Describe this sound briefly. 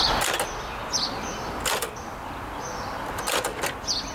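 1953 Smith Corona Sterling manual typewriter being typed on: irregular sharp strikes of the typebars on the platen, key after key.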